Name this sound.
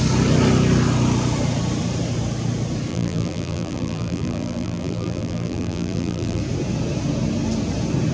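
vehicle engine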